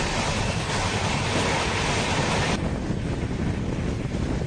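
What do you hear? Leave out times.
LHB express passenger train running along the track, a steady loud rumble and rushing noise.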